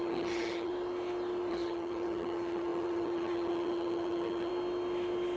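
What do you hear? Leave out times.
A few handling knocks.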